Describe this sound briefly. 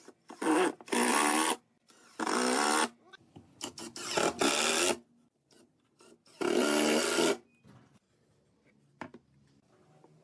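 Workshop power tools.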